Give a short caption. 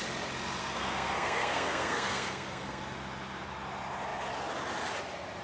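Road traffic passing close by, heavy diesel lorries among the cars: about five vehicles swell up and fade one after another in a rush of tyre and engine noise.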